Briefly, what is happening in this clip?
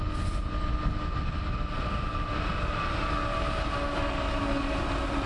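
Pacific National NR class diesel-electric locomotives (GE Cv40-9i, V16 diesel engines) hauling a container freight train past.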